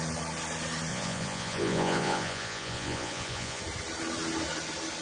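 Commercial rotary surface cleaner spraying high-pressure water onto concrete, a steady hiss, over the steady hum of the pressure washer's engine. The engine hum weakens about halfway through and returns near the end.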